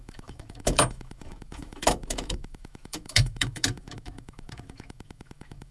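Irregular metallic clinks and knocks of a nut, washer and hand tools being handled while the nut is worked onto a boat's propeller shaft coupling. The loudest knocks come about a half, one and a half and three seconds in.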